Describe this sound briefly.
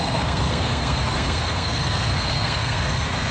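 Twin turbofan engines of a Dassault Falcon 20 business jet running with a steady high whine over a rumble.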